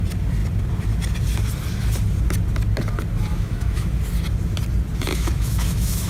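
Stiff paper pillow-menu card handled and flipped over on a bedsheet: scattered light taps and crinkles, with a brief rustling swish near the end, over a low steady room hum.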